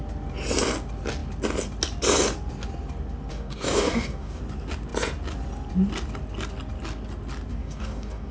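Close-miked eating of instant ramen noodles with a dumpling: a series of short slurps and chewing sounds, about five in all. The loudest come about two and three and a half seconds in.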